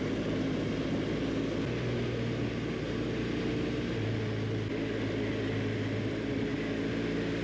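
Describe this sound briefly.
Dual-sport motorcycle engine running under way at a steady road speed, its pitch shifting in steps several times, with wind noise over the microphone.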